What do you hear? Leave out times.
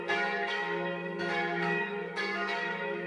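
Several church bells pealing together, a steady, unbroken stream of strikes with their tones ringing over one another.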